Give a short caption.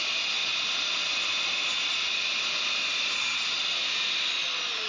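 Electric cut-off wheel grinding through a motorcycle's steel drive chain: a steady high whine with harsh cutting noise.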